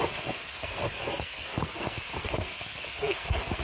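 Irregular soft thumps of bare feet bouncing on a trampoline mat, with knocks and rustle from the jostled phone, the heaviest thumps in the second half.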